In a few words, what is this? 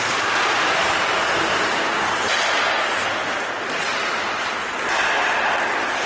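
hockey game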